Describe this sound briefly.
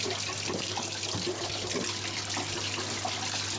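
Water spraying and splashing out of the top of a Fluval FX2 canister filter, pumped out of the open outlet fitting because the outlet valve was taken off before the filter was switched off.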